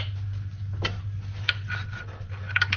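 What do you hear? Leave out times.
Handheld power tool running bolts down in three bursts, a long one and a short one after the first, its motor pitch wavering as it runs.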